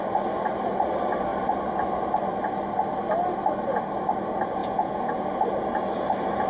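A vehicle's flasher relay ticking evenly, about one and a half ticks a second, over a steady hum of engine and road noise heard from inside the stationary vehicle.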